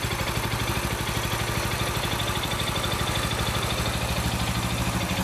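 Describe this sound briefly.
Sinnis Retrostar 250's air-cooled single-cylinder four-stroke engine idling steadily.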